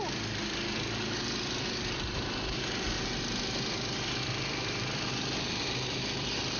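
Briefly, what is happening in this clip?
Baltmotors Barboss Max motorized snow tow's small engine running steadily under load while towing a loaded sled over snow.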